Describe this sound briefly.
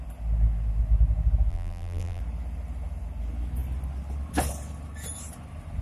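Diesel engines of Komatsu crawler pipelayers running with a steady low rumble while they lift a welded two-pipe section.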